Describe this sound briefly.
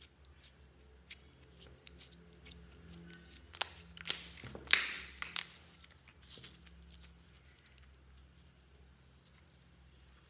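Glossy slime with makeup mixed in, squeezed, stretched and folded by hand.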